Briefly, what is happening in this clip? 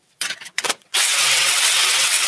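Angle grinder grinding a bevel onto the edge of 3/8-inch steel plate: a dense, high hiss of the disc on steel.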